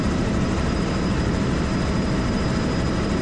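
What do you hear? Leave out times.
Helicopter in steady flight: loud, unbroken rotor and engine noise with a steady high whine over it.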